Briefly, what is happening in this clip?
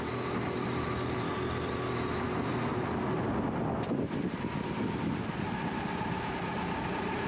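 Racing kart engine running hard, heard from onboard the kart, its revs rising and falling through the corners.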